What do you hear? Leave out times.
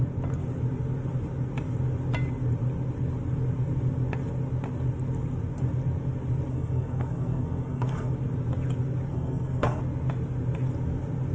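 Stroganoff in a frying pan being stirred: scattered light clicks and taps of the utensil against the pan over a steady low hum.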